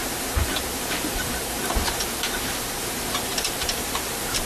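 Irregular small metal clicks and ticks as two fine steel picks tap and scrape against the changer linkage and a small tension spring of a Marconi fold-out record player, with a couple of soft low bumps from handling.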